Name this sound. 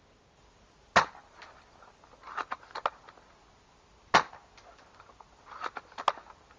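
airsoft rifle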